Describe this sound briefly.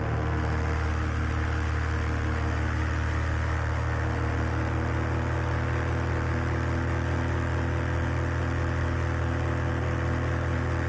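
Engine of a small aircraft running steadily, close to the camera, over a haze of rushing air.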